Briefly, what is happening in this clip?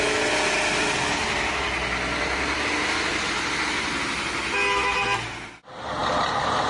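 Heavy truck engine labouring and revving as the truck churns through deep mud.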